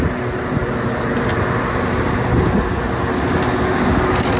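Distant Class 66 diesel locomotive, a two-stroke V12, hauling a train of tank wagons and approaching: a steady engine drone that grows slowly louder. Near the end, a rapid high crackling sets in.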